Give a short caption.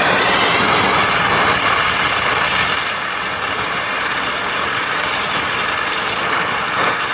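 Brazing torch flame burning with a steady, loud hiss as it heats a copper pipe joint.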